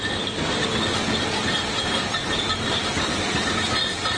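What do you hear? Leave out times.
Heavy industrial machinery running steadily, a dense metallic noise with several high squealing tones held throughout.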